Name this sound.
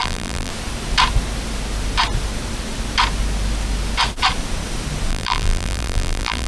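clock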